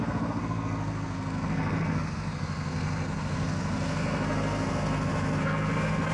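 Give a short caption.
Single-engine light plane's propeller engine running steadily and loudly.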